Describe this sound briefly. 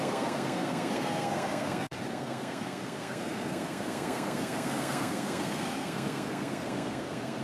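Ocean surf: large waves breaking and washing through, a steady rushing noise.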